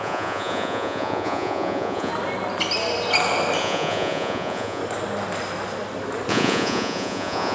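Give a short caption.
Table tennis rallies: the ball clicks sharply off the paddles and the table in quick back-and-forth exchanges, with pauses between points. Voices carry in the large hall.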